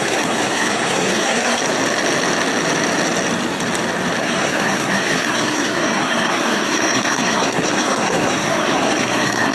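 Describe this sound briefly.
Model train running along its track: a steady mechanical whirr of the motor and gearing with a high whine, and scattered sharp clicks from the wheels.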